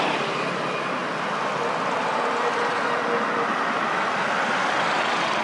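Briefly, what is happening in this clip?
Road traffic: a steady hum, with several passing vehicles swelling up and fading away.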